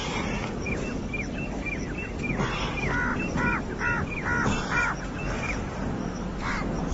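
Birds calling faintly: a quick run of short, high calls, then a louder series of about seven harsher calls at roughly three a second, and two more near the end.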